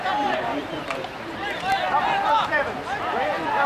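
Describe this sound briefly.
Several people's voices talking and calling out over one another throughout, with no words clear enough to make out.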